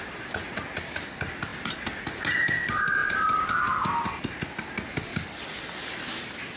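A flat wooden stick scraping and prodding through loose, lumpy soil, a run of short irregular clicks and scratches. An animal call sounds about halfway through.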